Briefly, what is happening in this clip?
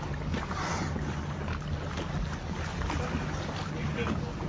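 Boat engine idling with a steady low hum, with wind noise on the microphone.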